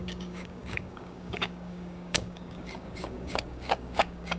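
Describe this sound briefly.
Knife and hands working fresh squid on a wooden chopping board as it is cleaned and cut.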